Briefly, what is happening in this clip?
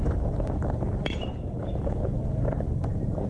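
Baseball bat hitting pitched balls in batting practice.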